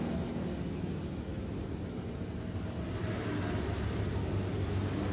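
A motor vehicle engine running, a low steady hum that grows louder toward the end.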